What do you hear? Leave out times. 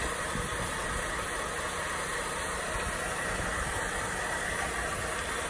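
Semi-truck diesel engine idling steadily, with a trailer's landing-gear crank being wound by hand.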